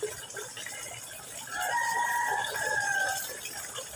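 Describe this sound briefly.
Water trickling steadily from a hose into a garden pond.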